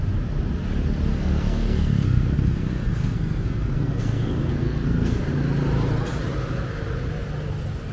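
City street traffic: a motor vehicle's engine running as it passes, loudest about two to six seconds in and then fading, over a low traffic rumble.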